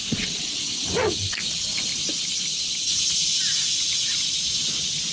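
Steady chorus of insects, an even high-pitched drone, with a few light knocks and a short squeak about a second in.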